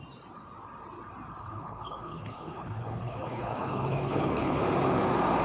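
A road vehicle approaching, its engine and tyre noise growing steadily louder over several seconds.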